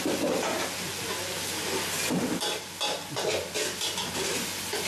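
Minced beef sizzling as it is dry-fried in a hot steel wok, with a long metal spatula scraping and turning it against the pan over and over.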